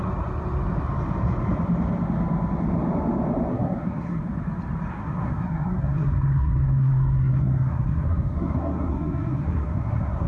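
Low outdoor rumble and wind, with a road vehicle's low engine hum that swells and fades between about five and a half and seven and a half seconds in.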